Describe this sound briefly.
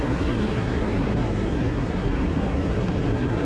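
Freight train cars rolling past close by: steady noise of steel wheels running on the rails, heaviest in the low range.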